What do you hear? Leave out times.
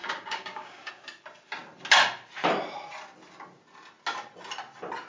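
Metal-on-metal clinks, knocks and scrapes as a bent steel pin is worked out of a wrecker boom's worn pulley and the pulley comes free. The strikes are irregular, some with a brief metallic ring.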